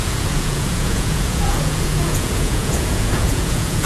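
Steady hiss of rain falling, with a low hum underneath.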